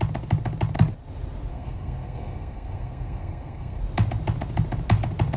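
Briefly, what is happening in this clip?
Typing on a laptop keyboard.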